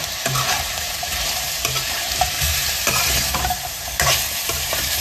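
Metal spoon stirring sliced onions and pork pieces in a metal karahi over a steady frying sizzle, with several sharp clinks of the spoon against the pan, the loudest about four seconds in. The onions have just gone into the pork, whose boiling water has dried off, and are starting to fry.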